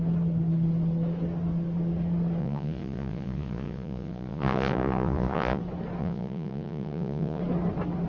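2019 Yamaha GP1800R WaveRunner's four-stroke engine running at a steady cruising speed, one even engine tone throughout. Short rushes of water noise come over it, the biggest about four and a half seconds in.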